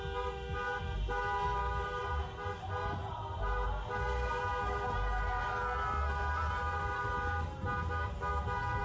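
Several car horns sounding together in long, steady blasts, held almost without break and briefly dropping out now and then, over a low rumble of moving vehicles.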